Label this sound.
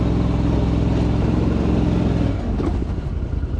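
ATV engine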